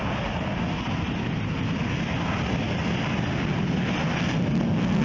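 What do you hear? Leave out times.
Fighter jet engines at takeoff power.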